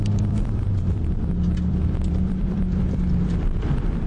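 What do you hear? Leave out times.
2006 Subaru Impreza WRX STI's turbocharged flat-four engine heard from inside the cabin as the car drives.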